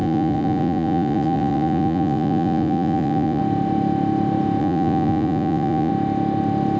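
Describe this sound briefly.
Boeing 777-200ER's GE90 turbofan engines at climb power, heard inside the cabin over the wing: a steady, loud drone with a constant high fan tone over a low hum.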